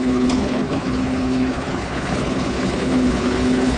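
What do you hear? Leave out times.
Excavator diesel engine running steadily.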